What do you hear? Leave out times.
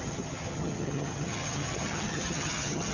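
Norfolk Southern freight train's boxcars rolling past.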